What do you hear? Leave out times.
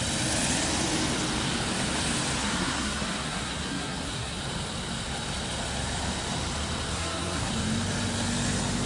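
A car driving along the road: steady engine and tyre noise.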